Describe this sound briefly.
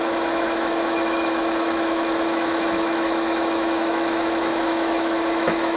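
Vacuum cleaner motor powering a vacuum seeder, running at a steady pitch.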